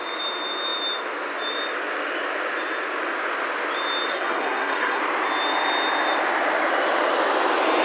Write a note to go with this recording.
Tarde lluviosa de domingo a la entrada del pueblo.